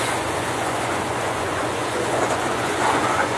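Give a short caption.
Freight cars of a Norfolk Southern train rolling steadily past, their steel wheels clicking and clattering over the rail joints.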